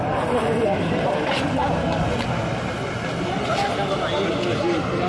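Busy street ambience: indistinct voices of passers-by and a general outdoor bustle, with no single loud event.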